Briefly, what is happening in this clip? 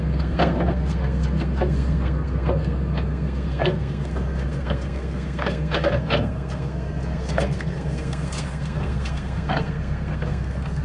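Case IH Puma 165 tractor engine idling, a steady low hum, with scattered rustles and light knocks from footsteps and handling in the cut grass.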